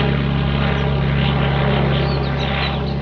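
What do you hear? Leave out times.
Single-engine propeller light aircraft taking off and climbing out.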